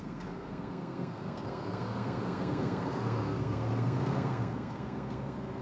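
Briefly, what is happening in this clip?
Mercedes-Benz Citaro C2 city bus heard from inside the cabin, its engine pulling the bus away.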